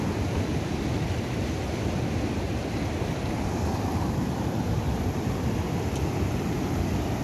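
Steady rushing of a small mountain river.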